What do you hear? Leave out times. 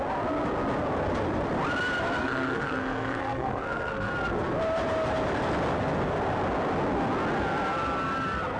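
Ring of Fire loop ride in motion, heard from a rider's seat: a loud, unbroken rushing noise, with short wavering calls from voices scattered over it.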